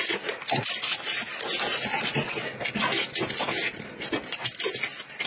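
Close-miked eating sounds: a man chewing and tearing at a piece of chicken held in his hands, an irregular run of small clicks and crackles.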